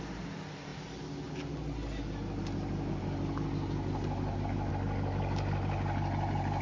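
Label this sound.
car engine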